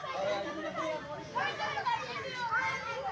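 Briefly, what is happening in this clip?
A group of girls chattering and calling out, several high voices overlapping.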